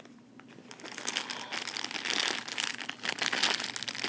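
Clear plastic bag around a plush toy crinkling as hands work at it to open it. Fairly quiet for the first second, then dense, busy crinkling.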